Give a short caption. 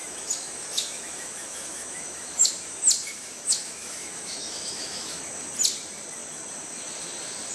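Geoffroy's tamarins chirping: many short, very high-pitched calls that drop in pitch, some in quick clusters of two or three. A steady high insect drone runs under them.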